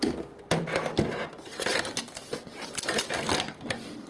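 Irregular clattering and knocking of small hard objects being handled and shifted about, a rummaging sound that dies down near the end.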